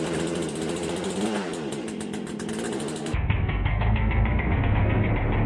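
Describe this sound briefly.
Two-stroke chainsaw engine being spun up by a brushless three-phase motor coupled to it, running loudly in stretches that cut out and start again several times.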